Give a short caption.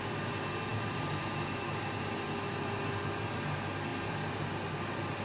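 UTECH CNC router's spindle running at speed while its bit cuts along printed lettering in a white board: a steady whine with several high tones over a continuous cutting noise.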